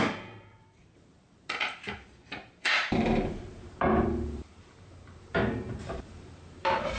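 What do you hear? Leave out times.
Wooden cutting boards knocking and clattering against white wire storage baskets and the counter as they are set in place: about seven separate knocks, each ringing briefly before it dies away.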